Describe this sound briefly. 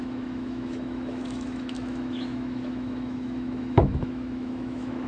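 A steady low mechanical hum.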